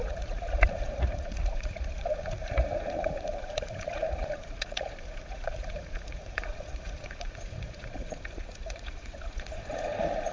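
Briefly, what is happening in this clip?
Underwater ambience picked up by a camera held below the surface: a muffled, steady wash of water with gurgling, and scattered sharp clicks and knocks.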